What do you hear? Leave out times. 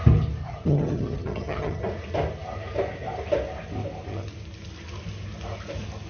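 Kitchen clatter of cookware and utensils.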